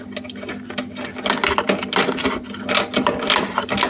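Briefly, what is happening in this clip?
Hard plastic parts clicking and tapping as hands tuck wiring and press a plastic cover back into place on a motorcycle's wiring housing.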